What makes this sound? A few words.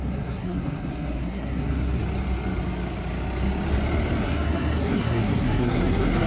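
backhoe loader engine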